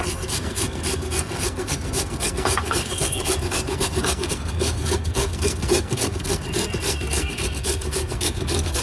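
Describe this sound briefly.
A carrot being grated by hand on a stainless-steel grater over a steel plate: quick, even rasping strokes, one after another.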